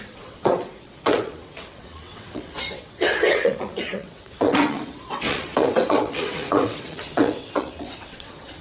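A butcher's knife chopping mutton on a wooden stump chopping block: a series of irregular sharp chops, roughly one or two a second.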